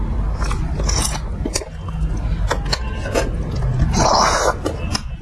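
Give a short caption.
Close-miked mukbang eating sounds: chewing and wet lip smacks as fried fish is eaten by hand, heard as many sharp, uneven clicks.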